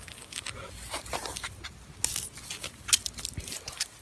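A metal-detecting hand digger cutting into lawn turf and soil, making faint, irregular crunching and tearing scrapes.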